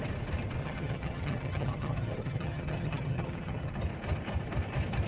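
Yamaha 40 hp outboard motor running steadily, pushing an inflatable boat along the river, heard as a continuous low, rapidly pulsing rumble with a hiss over it.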